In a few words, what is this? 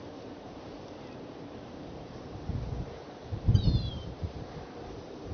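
wind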